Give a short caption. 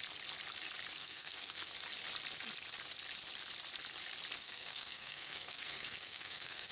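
Chicken karaage deep-frying in hot oil, sizzling steadily.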